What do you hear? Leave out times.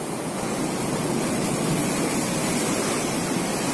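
Sea surf breaking and foaming over rocks.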